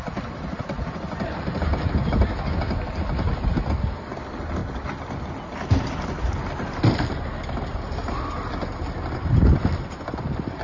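Footsteps on pavement while walking around a parked pickup, with low rumbling on the microphone. Two sharp clicks come about five and a half and seven seconds in, and a heavier low thump comes near the end.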